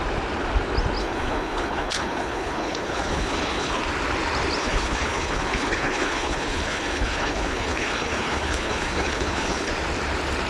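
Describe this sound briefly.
Steady rush of a shallow stream flowing, with wind rumbling on the microphone.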